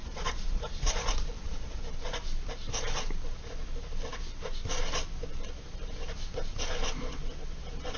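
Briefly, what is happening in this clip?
Sailor Profit fountain pen's steel fude nib writing fast cursive on notebook paper: an irregular run of short strokes of nib on paper, one after another.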